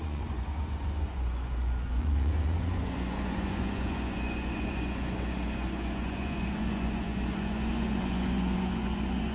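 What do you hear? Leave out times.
Komatsu wheel loader's diesel engine revving up and easing off in two long working cycles.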